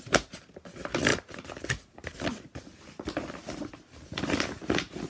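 Rustling and crinkling of a collapsible fabric storage basket of thick, stiff material being unfolded and handled, with many irregular sharp crackles.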